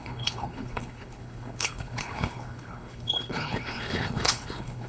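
Close-up eating sounds of someone chewing and biting food: irregular wet mouth clicks and smacks, with a brief high squeak about three seconds in.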